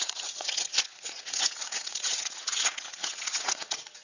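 Foil wrapper of a trading-card pack being torn open and crinkled by hand, a continuous dense crackle that thins out near the end.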